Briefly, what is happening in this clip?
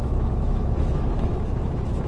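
Steady engine drone and road rumble heard from inside a bus cabin as it travels at highway speed.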